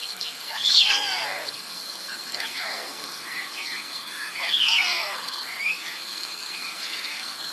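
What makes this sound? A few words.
bird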